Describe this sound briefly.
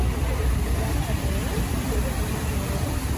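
Busy city plaza ambience: a steady wash of fountain water falling over the basin edges, with the voices of people nearby and passing traffic.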